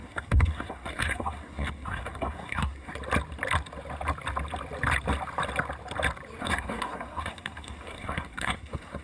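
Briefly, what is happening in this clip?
Kayak paddle strokes splashing and dripping in pool water, a steady run of short splashes.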